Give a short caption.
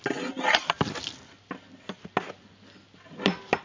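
Puttu rice flour being mixed by hand.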